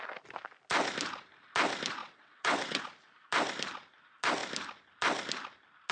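Phoenix Arms HP22A .22 LR semi-automatic pistol firing Armscor rounds in a steady string, about seven shots a little under a second apart, each trailing off in a short echo. The pistol cycles every round without a jam or light strike.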